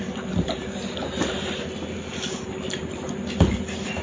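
Fingers mixing rice and mushroom-and-pea gravy on a steel plate: soft wet squishing with small clicks, and a dull thump about three and a half seconds in.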